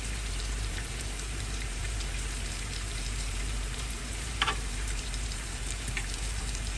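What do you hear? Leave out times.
Chicken pieces sizzling steadily in a hot pan.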